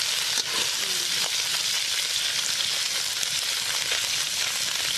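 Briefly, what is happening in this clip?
Small whole parshe fish (gold-spot mullet) deep-frying in mustard oil in a steel wok: a steady dense sizzle, with scattered clicks and scrapes as the fish are stirred.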